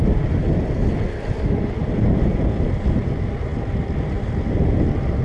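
Wind buffeting the microphone of a moving bicycle, a steady low rumbling rush with no clear motor tone standing out.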